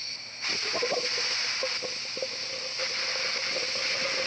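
Air blown into a 3D-printed plastic Lockwood pulse jet's combustion chamber, making a steady rushing hiss with a steady tone under it and a few crackles, growing louder about half a second in. The gasoline is thrown out of the exhaust pipe as flame and the engine does not start pulsing.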